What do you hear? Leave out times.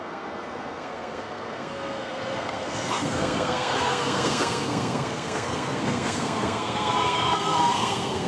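JR West 225 series electric train running into a station and braking.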